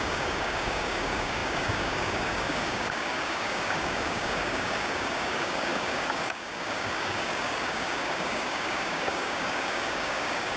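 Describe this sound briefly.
Shallow creek water running steadily over riffles, an even rush, with a few brief sharp ticks scattered through it.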